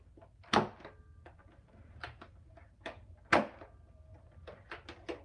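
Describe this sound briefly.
Plastic clicks and clacks of a Nerf foam-dart blaster being handled, primed and fired.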